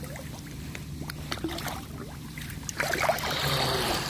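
Lake water splashing and sloshing at the shoreline, with small drips and splashes and a louder splash about two and a half seconds in.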